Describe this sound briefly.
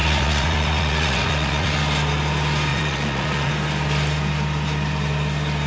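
A large engine running steadily at low, even speed, with a deep hum.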